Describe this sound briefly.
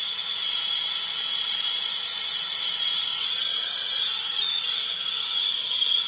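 Turbo torch burning steadily, heating a fluxed copper pipe fitting for sweat soldering. Its flame makes a loud, even hiss with a steady high whistle running through it.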